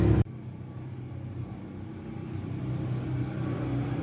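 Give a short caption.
Sauce poured in a thin stream into a glass bowl of marinade, a hissing splash over a steady low motor-like hum.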